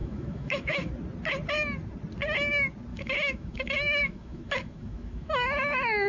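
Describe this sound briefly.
Domestic cat meowing again and again: a string of short and longer meows, some rising and falling in pitch.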